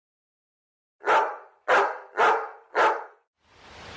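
A dog barking four times, about half a second apart, each bark fading off quickly.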